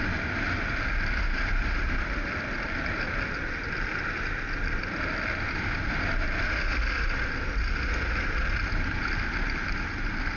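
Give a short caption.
Skis sliding over groomed snow, with wind rumbling on the microphone; the noise swells and eases without a break.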